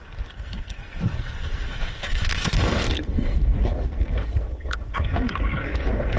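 Water rushing and splashing on a kitesurfer's action camera, then a loud splash about two and a half seconds in as the rider crashes into the sea. From about three seconds in the sound is muffled and rumbling, with bubbling, as the camera is underwater.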